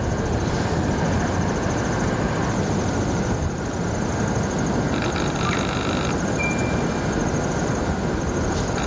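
Lakeside wetland ambience: frogs calling twice, about halfway through and again near the end, over a fast, steady insect trill. Under both runs an even, steady rushing noise.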